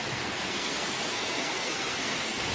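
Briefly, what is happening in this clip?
A canyon waterfall in flash flood, muddy water pouring down the rock face and churning through the pool and rocks below: a loud, steady rush of water.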